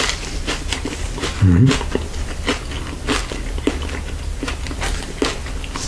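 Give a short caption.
Biting into and chewing a Taco Bell crunchy taco close to the microphone: the hard corn taco shell crunches and cracks in sharp bites.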